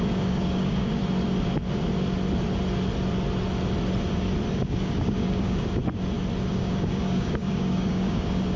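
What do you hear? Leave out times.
Mercury Pro XS 115 outboard motor pushing a fiberglass boat along under way, running at a steady, unchanging pitch with the rush of the hull through the water.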